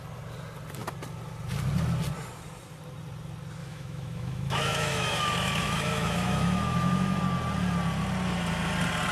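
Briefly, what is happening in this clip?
Mitsubishi L300 4x4 van's 2.4-litre 16-valve petrol engine running while its winch hauls the van up a rock step.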